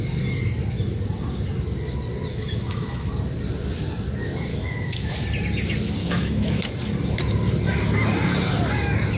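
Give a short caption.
Small birds chirping over a steady low outdoor rumble.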